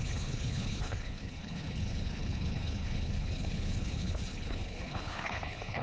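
Sailboat's engine running steadily, motoring the boat along the canal, with a few light clicks near the end.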